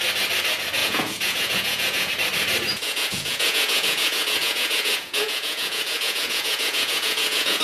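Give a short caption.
Ghost-hunting spirit box rapidly sweeping radio stations through its speaker.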